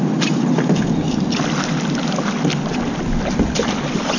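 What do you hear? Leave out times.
A hooked bass being fought from the front deck of a bass boat.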